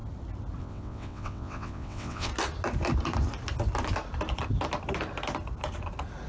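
Quick, irregular sharp clicks and plastic rattles from a plastic fuel jug being handled and its cap worked, starting about two and a half seconds in.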